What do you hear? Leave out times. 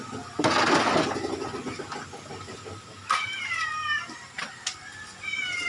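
Orange-and-white domestic cat meowing.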